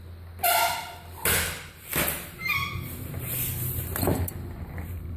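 A door being opened and shut: two short squeaks, a couple of knocks, and a sharp latch click about three and a half seconds in. Under it runs a low steady hum from a neighbouring business's machines.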